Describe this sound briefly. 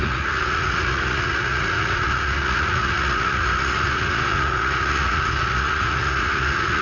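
Small motorcycle's engine running at a steady cruising speed, a constant hum with a higher whine, under heavy wind rumble on a helmet-mounted microphone.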